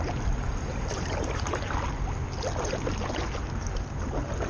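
Kayak paddling: a double-bladed paddle dipping and pulling, with water splashing and dripping off the blades in many small irregular splashes, over a low rumble of wind on the microphone.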